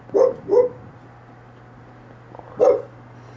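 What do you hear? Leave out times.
Dog barking four short barks.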